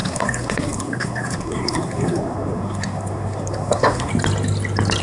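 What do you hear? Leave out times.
Water dripping and trickling into an aquarium: irregular sharp drips.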